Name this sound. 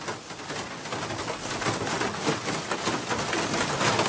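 hiss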